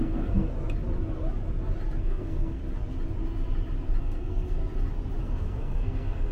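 Steady low rumble of a Brisbane suburban electric train running at speed between stations, heard from inside the carriage.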